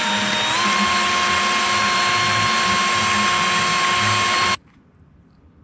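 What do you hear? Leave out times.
Cordless drill spinning a metal mixing rod in a cup of epoxy resin.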